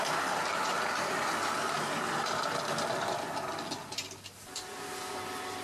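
OO gauge model freight train, a Hornby Q6 locomotive hauling Oxford Rail Pilchard wagons, running along the track: a steady mechanical hum with light irregular clicks from the wheels passing rail joints, fading as it moves away. About four and a half seconds in it gives way to a quieter steady hum.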